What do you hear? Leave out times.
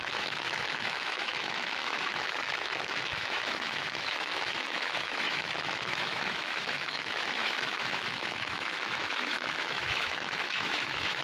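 Steady rain falling, an even hiss with no break.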